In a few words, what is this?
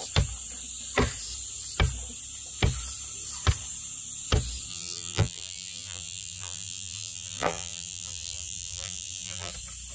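tool strikes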